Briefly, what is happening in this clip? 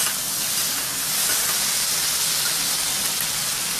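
Food sizzling on a hot teppanyaki griddle, a steady high hiss, with metal spatulas clicking and scraping against the steel plate now and then.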